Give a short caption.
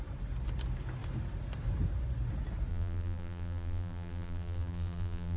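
Steady low rumble of a car driving on a wet road, heard from inside the cabin.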